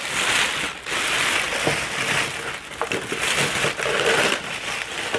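Clear plastic liner bag crinkling and rustling as it is pulled open and folded back over the edges of a cardboard box, in several stretches with short pauses.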